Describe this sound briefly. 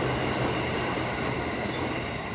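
An electric commuter train passes over a level crossing.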